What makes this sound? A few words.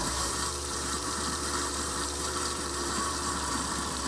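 garbage disposal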